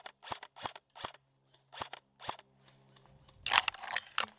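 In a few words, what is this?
airsoft gun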